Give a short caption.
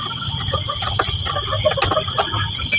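Scattered sharp metal clinks and short scraping rustles as a motorcycle's exhaust muffler and a homemade silencer insert are handled, over a steady high-pitched background whine.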